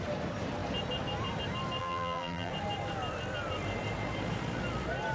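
A crowd of men shouting and cheering over the running engine of a passing tractor. A rapid, evenly pulsing high tone sounds from about one second to four seconds in.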